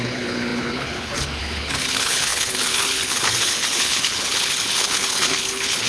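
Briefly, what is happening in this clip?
Shark upright vacuum cleaner running steadily with a humming motor while it is pushed over carpet.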